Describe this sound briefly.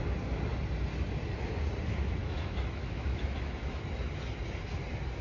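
Container wagons of a freight train rolling past on the rails, a steady low rumble broken by irregular clacks of wheels over rail joints.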